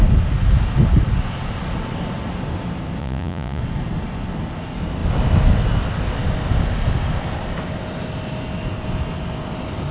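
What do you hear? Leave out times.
Air-conditioning vacuum pump running steadily, pulling a vacuum on the refrigerant lines: a constant motor whine with several fixed tones.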